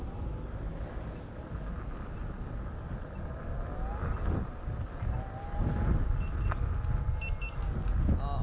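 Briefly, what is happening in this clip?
Wind rushing over the microphone while riding a Begode A2 electric unicycle, with a thin whine from the hub motor that rises and falls as speed changes.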